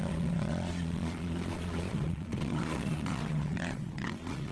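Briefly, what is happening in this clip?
Sport quad (ATV) engine revving up and down over and over as it is ridden hard and wheelied, its pitch rising and falling, with a few sharp cracks over it.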